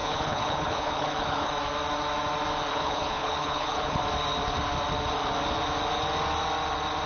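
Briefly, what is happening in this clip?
Walkera Voyager 3 quadcopter's electric motors and propellers whining steadily as it flies, heard from its own onboard camera, with wind rumble on the microphone.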